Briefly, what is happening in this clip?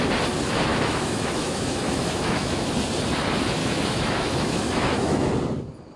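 Hot air balloon's propane burner firing.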